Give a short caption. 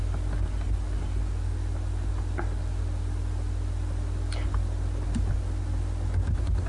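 Keystrokes on a computer keyboard typing a search: a few separate clicks.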